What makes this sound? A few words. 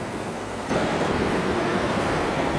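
wind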